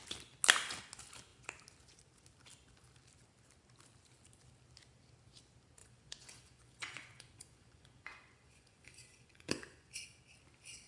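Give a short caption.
Slime being squeezed and pressed by hand: clusters of sharp pops and crackles separated by quiet pauses.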